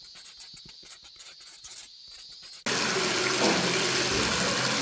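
Water running steadily from a tap into a sink, starting suddenly about halfway through after a quieter stretch.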